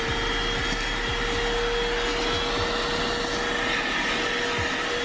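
THISWORX corded 12-volt handheld car vacuum running at full speed as it is worked over a fabric car seat. Its motor gives a steady high whine over the rush of air being sucked through the nozzle.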